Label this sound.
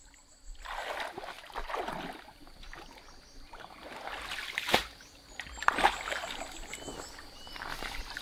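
water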